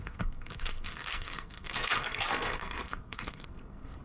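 A foil trading-card pack crinkling and tearing open, loudest about halfway through, among light clicks and rustles as the cards are slid out and handled.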